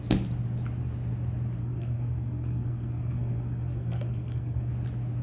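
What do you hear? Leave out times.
A person chewing peanuts with the mouth closed: irregular small crunches and clicks.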